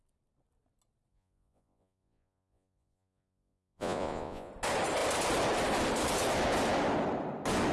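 Automatic rifle fire at close range breaks out suddenly about four seconds in, very loud and rapid. It comes in long bursts with two brief breaks, the last shortly before the end. Before it starts there is little to hear.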